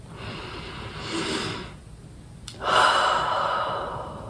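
A woman taking a slow, deep breath: a soft inhale, then a louder out-breath through the mouth like a sigh that starts suddenly about three seconds in and fades away.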